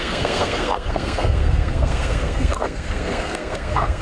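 Wind buffeting the microphone with a heavy low rumble, over water rushing and splashing against a small sailing catamaran's hull and trampoline deck as it moves along.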